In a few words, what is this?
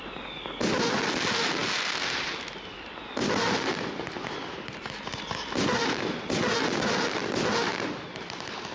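firework cake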